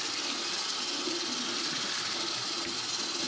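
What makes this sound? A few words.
faucet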